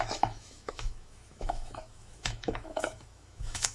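Hands handling a small cardboard product box, sliding the card insert out with irregular scrapes, taps and knocks, the sharpest near the end.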